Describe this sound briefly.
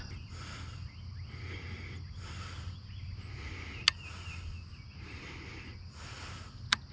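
A person's footsteps, soft and evenly paced on grass and concrete, over a steady low hum.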